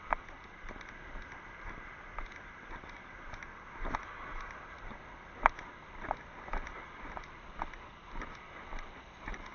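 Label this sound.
footsteps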